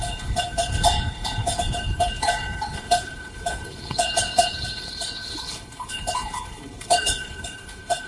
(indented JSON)
{
  "title": "Geraci Siculo PA, Italia [hatoriyumi] - Gregge di capre, voci di pastorello e campanacci",
  "date": "2012-05-21 16:20:00",
  "description": "Gregge di capre, voci di pastorello e campanacci",
  "latitude": "37.84",
  "longitude": "14.16",
  "altitude": "1021",
  "timezone": "Europe/Rome"
}